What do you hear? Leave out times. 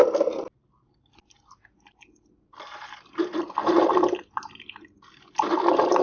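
Keurig K-Slim single-serve coffee maker running a descale cycle.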